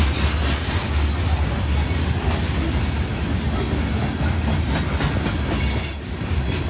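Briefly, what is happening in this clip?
Freight train of covered hopper cars rolling past close by: a steady low rumble of steel wheels on rail with scattered clacks.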